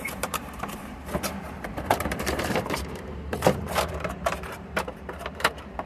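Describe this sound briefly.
Cardboard box being opened and clear plastic packaging crinkling and crackling as it is handled, in a dense, irregular run of clicks over a low steady hum.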